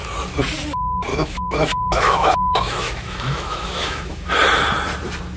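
Four short censor bleeps in quick succession, a steady high beep each time the voice is cut out, with brief bits of voice or room noise between them; they blank out swearing. A short louder burst of noise follows near the end.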